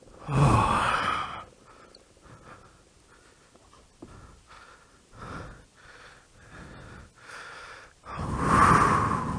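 A dirt-bike rider breathing hard and gasping after a crash: a loud gasp about half a second in, fainter panting breaths, then another loud gasp near the end.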